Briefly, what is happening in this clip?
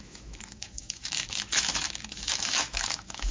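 Foil baseball-card pack being torn open by hand, its wrapper crinkling in irregular rustles.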